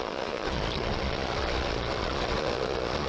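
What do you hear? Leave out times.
Fast mountain creek water rushing steadily over a shallow rocky bed, with uneven low rumbling of wind on the microphone.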